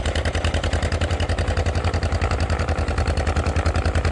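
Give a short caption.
Tractor engine running steadily, growing gradually louder as it comes closer.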